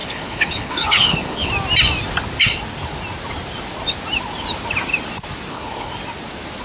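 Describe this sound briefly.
Wild birds chirping and calling.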